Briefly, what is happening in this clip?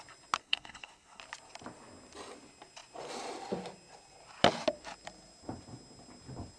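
Kitchen handling sounds.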